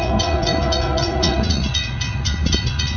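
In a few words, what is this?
train horn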